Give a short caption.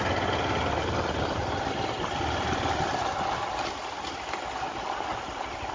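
Motorcycle engine running while riding along a dirt road, with wind and road noise on the microphone.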